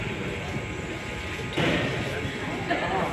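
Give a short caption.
Indistinct background voices of people talking.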